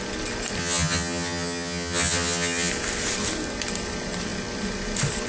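A few faint metallic clicks and light clinks of a steel piston pin and hand tools being handled against an aluminium piston during piston-to-rod assembly, the sharpest click about half a second in.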